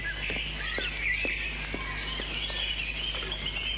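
Birds chirping in short repeated calls over a steady low hum and hiss.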